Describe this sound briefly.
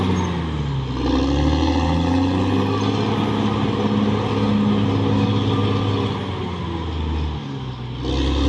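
Caterpillar D6R XL bulldozer's diesel engine running hard and steady.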